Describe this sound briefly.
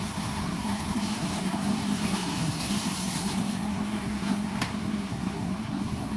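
JCB 3DX backhoe loader's diesel engine running steadily while the backhoe arm digs and swings, with a steady high tone over the engine.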